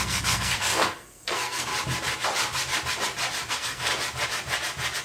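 Hand sanding of a carved wooden log bench seat with a hand-held sanding pad: fast, even back-and-forth rubbing strokes, about seven or eight a second, putting highlights into the wood. The strokes break off briefly about half a second in and then resume steadily.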